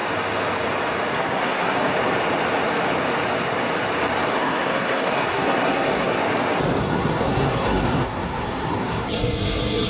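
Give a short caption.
Coal forge fire burning with a steady rush of air while a steel blade heats in the coals.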